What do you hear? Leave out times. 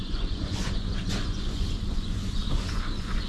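Birds chirping continuously in a dense chorus of short, high calls, over a steady low rumble.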